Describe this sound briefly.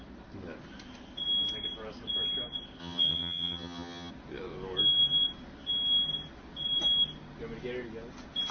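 Smoke alarm sounding the three-beep evacuation pattern.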